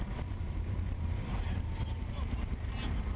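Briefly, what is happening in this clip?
Twin Mercury Racing 1350 V8 engines of an offshore catamaran running steadily under way, a loud low drone mixed with rushing water from the wake.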